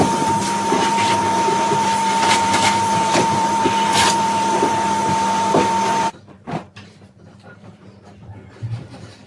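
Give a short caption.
Canister vacuum cleaner running steadily, its motor giving a constant whine, with scattered clicks as the nozzle works over the carpet.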